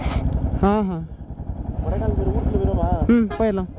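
Yamaha R15's single-cylinder motorcycle engine running at low revs, with voices over it and a short hiss near the start.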